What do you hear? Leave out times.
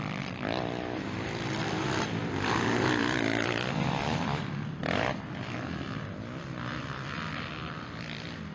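Motocross dirt bike engines revving hard through corners and straights, the pitch climbing and dropping again and again as riders accelerate, shift and back off, in a series of loud passes.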